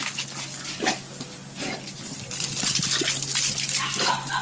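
Golden retriever biting and snapping at a garden hose's stream, with water splashing irregularly on concrete.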